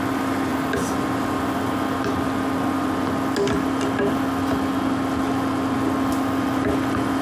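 Wooden spatula stirring hot dog pieces in soy sauce in a stainless steel frying pan, with a few knocks against the pan, the loudest about three and a half seconds in. Under it a steady hum from the running induction cooktop.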